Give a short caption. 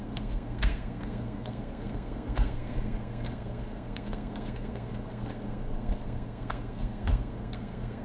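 Cardboard trading cards being handled: flicked through and tapped down onto stacks, giving a string of separate sharp clicks and snaps.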